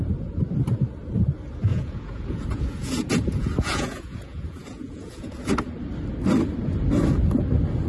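Plastic snow shovel scraping and pushing through snow, a series of short strokes, the loudest a little past the middle. Wind rumbles on the microphone at the start.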